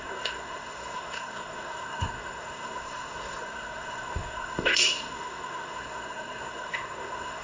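Plums being cut with a small knife and put into a stainless steel colander: a few faint clicks and soft knocks, with one sharp clatter about four and a half seconds in.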